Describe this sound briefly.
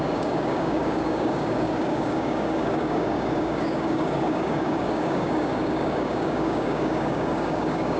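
Steady cabin roar of a Boeing 757-300 in flight, with engine and airflow noise heard from a window seat beside the engine and a steady low hum running through it.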